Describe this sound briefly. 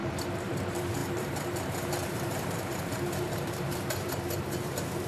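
Wire whisk beating zabaione in a metal bowl over a gas flame, clicking rapidly and unevenly against the bowl as the egg yolks are whisked to thicken. Underneath is the steady hum of a commercial kitchen's extractor hood and gas burner, which is the loudest part.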